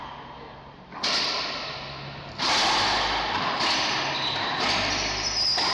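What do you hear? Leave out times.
Racquetball rally: sharp pops of a racquetball struck by racquets and rebounding off the court walls, each ringing on in the hall's echo.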